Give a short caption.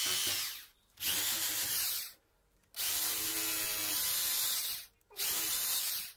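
Electric power drill boring into a masonry wall, run in short bursts.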